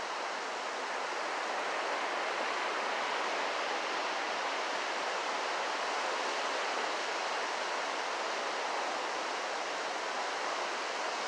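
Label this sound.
ocean surf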